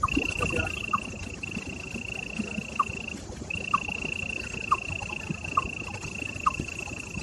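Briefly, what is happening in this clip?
Animal calls outdoors.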